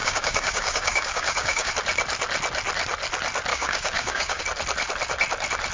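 Ice rattling in a stainless-steel cocktail shaker shaken hard and fast, a rapid even rattle of many strokes a second, stopping abruptly a little before the end.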